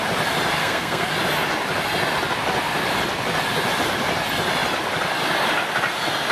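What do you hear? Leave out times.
An EP2K electric passenger locomotive and its long train of passenger coaches pass at speed. The heavy rumble of the locomotive and wheels gives way to the steady clatter of coach wheels over the rail joints, with a faint ringing hum.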